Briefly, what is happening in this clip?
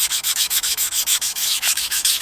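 240-grit sandpaper rubbed by hand in quick back-and-forth strokes over an alloy wheel's painted spoke, smoothing away the scratch lines left by 80-grit paper.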